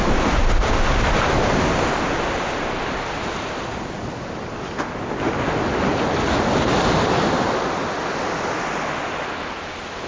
蒔裡海水浴場, Magong City - At the beach
At the beach, Windy, Sound of the waves
Zoom H6+Rode NT4